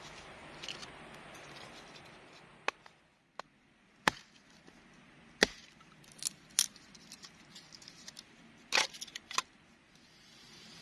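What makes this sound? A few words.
saw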